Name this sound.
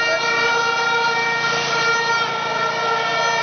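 horn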